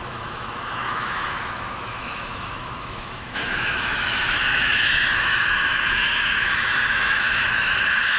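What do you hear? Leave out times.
Airbus A300-600R airliner taxiing, its turbofan engines whining at low taxi power.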